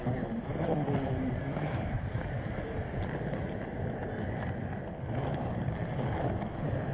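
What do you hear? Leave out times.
Skateboard wheels rolling over concrete paving, a continuous rolling noise.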